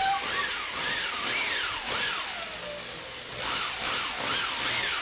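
Power drill spinning a solid fiberglass rod as it bores out the spar hole in an expanded-foam wing, the motor whine rising and falling in pitch about twice a second as the load changes, over a rubbing hiss. Near the end the drill stops for about half a second, then starts again.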